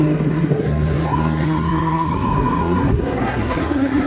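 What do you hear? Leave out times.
ATV engine running under way, its pitch stepping up and down as the speed changes, with wind rushing over the microphone.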